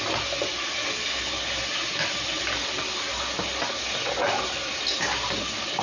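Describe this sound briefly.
Spice paste sizzling in oil in a pot on a gas burner, with ginger paste just stirred in: a steady sizzle broken by scattered small pops and ticks.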